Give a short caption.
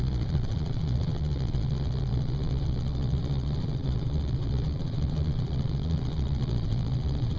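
Helicopter in steady flight, heard from inside the doors-off cabin: a constant low drone of engine and rotor mixed with the rush of wind through the open doorways.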